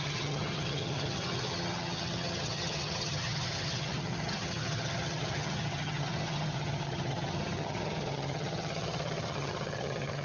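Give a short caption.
Off-road truck engine revving hard on a steep dirt hill climb.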